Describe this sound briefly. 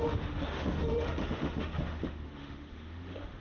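Jeep engine working at low speed over rock, its pitch stepping up and down as the throttle is worked.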